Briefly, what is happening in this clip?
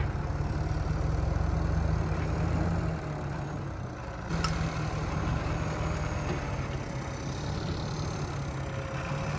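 Diesel engines of two farm tractors working under load during a tow recovery, one pulling a stuck Massey Ferguson tractor free.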